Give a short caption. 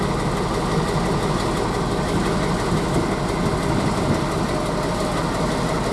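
SU46 diesel locomotive idling with a steady low engine throb.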